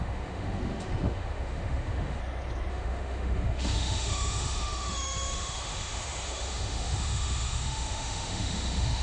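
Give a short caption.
Steady low rumble of wind on the microphone and the boat at sea.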